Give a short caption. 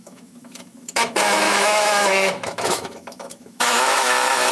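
Clinks and taps of hand tools on sheet metal.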